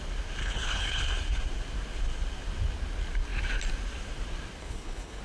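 Wind rumbling on the microphone of a camera worn by a downhill skier, with the skis swishing and scraping over snow through the turns and one short, sharper scrape about three and a half seconds in.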